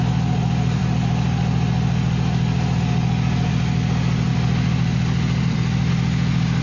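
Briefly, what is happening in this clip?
An engine running steadily at an even, unchanging speed, a constant low hum.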